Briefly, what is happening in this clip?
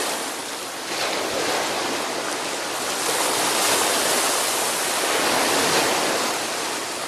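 Small sea waves breaking on a sandy beach and washing up the shore.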